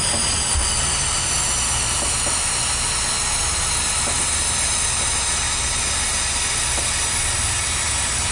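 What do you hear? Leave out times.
Helium hissing steadily out of a disposable helium tank's nozzle into a latex balloon as it inflates, with high whistling tones that slowly fall in pitch as the balloon fills.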